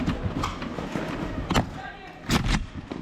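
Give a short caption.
Voices of players calling out in the background, with sharp clacks scattered through.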